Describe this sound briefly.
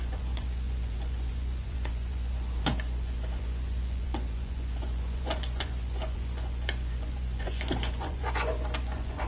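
Plastic LEGO Technic parts clicking as pins, beams and axles are handled and pressed together: scattered single clicks.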